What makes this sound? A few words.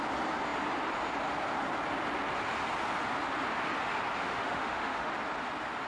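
road traffic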